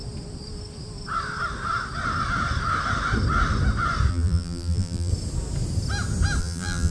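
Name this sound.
birds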